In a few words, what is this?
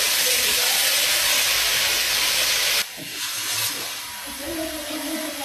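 hiss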